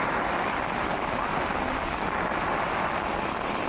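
Rain falling steadily on floodwater, an even hiss with no breaks.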